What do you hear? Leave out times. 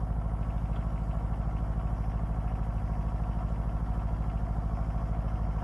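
Mini excavator engine running steadily while the machine holds and lowers a septic tank on a strap.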